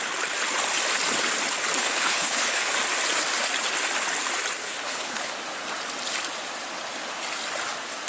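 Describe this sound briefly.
Shallow river water rushing steadily over stones, with a few short sharp knocks or splashes.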